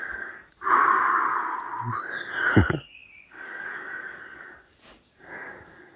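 Breathing close to the microphone, about five breaths a second or so long with short pauses between them. A short falling whistle-like note sounds a little after one and a half seconds in, and a sharp knock about two and a half seconds in.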